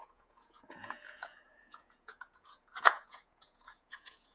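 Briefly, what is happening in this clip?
Handling noises of unboxing: a small white plastic night light and its cardboard box being moved about on a cutting mat, with light scrapes, rustles and scattered knocks.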